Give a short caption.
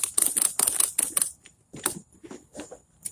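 Metal ratchet-strap buckle clicking and rattling as it is worked by hand, in quick runs of clicks.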